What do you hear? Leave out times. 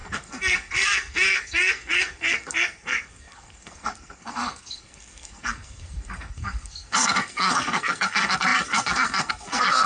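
A flock of domestic ducks quacking in repeated bouts of rapid calls, with short lulls between the bouts.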